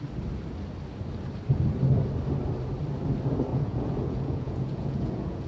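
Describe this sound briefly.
Two long rolls of thunder over steady rain.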